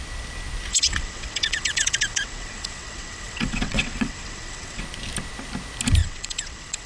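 Small birds pecking at scattered seed on a wooden table close to the microphone: bursts of quick, light clicks and taps, with a soft thump about six seconds in.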